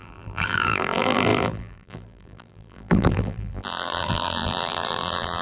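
Cordless drill driving screws into a plywood panel in two short runs, its whine rising and falling in pitch. About three and a half seconds in, a battery circular saw starts and runs steadily, cutting a sheet of 3/4-inch plywood.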